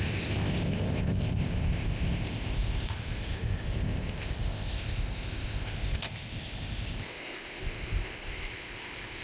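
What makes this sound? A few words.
motor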